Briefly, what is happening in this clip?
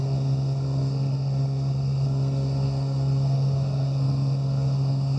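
Lycoming piston engine and pusher propeller of a Velocity XL aircraft running at steady power in flight, heard inside the cabin as a loud, even drone with a strong low hum.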